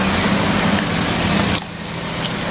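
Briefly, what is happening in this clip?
Police emergency-vehicle sirens over loud, steady street and engine noise.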